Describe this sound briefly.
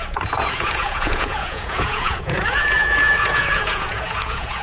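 Baitcasting reel being cranked as a freshly hooked bass is reeled in.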